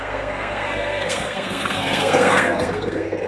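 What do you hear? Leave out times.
A heavy engine running steadily as a low hum.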